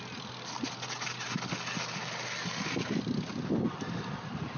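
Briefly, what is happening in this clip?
Bicycle rolling along a concrete path.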